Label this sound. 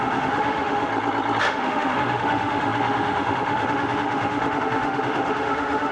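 outboard motor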